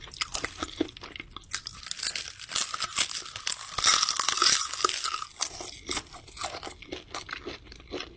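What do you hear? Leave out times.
Close-miked chewing of raw seafood.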